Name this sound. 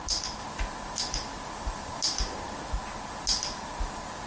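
clicks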